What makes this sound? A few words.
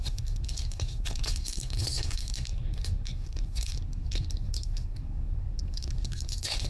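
booster pack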